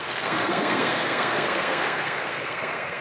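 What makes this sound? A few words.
ocean waves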